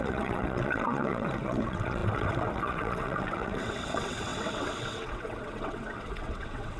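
Underwater ambience as heard on a submerged camera: muffled water noise with crackling and bubbling, slowly fading, and a brief higher hiss about three and a half seconds in that lasts a second or so.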